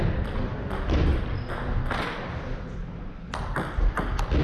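Table tennis ball clicking off the table and rackets in a practice rally, sharp separate ticks about a second apart, coming quicker near the end.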